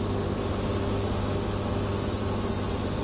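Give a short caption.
Compressed-air paint spray gun hissing steadily over the low, even hum of a paint booth's ventilation.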